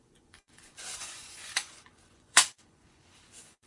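Fly-tying scissors snipping material at the hook: a brief rustle, then two sharp snips a little under a second apart, the second much louder.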